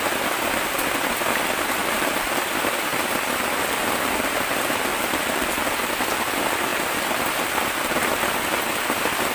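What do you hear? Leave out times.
Steady heavy rain falling on the flysheet tarp overhead and the rainforest around it.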